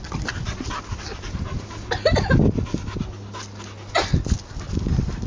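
A dog panting as it bounds and plays, with a few short sharp noises about two and four seconds in.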